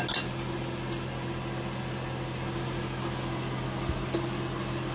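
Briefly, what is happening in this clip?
A steady low electrical hum, like a running kitchen appliance.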